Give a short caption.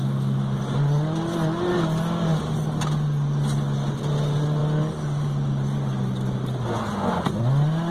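Supercharged Scion FR-S's 2.0-litre flat-four engine, heard from inside the cabin.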